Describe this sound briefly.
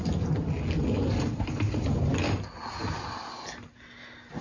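Suitcase rolling across a wooden floor on its newly replaced wheels.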